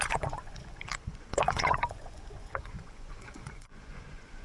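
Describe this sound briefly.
Sea water sloshing and gurgling against a camera dipped below the surface.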